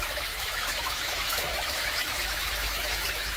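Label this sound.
stream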